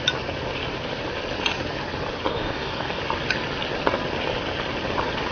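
Braising sauce simmering in a pan, just thickened with a cornstarch slurry: a steady hiss with small, scattered bubbling pops.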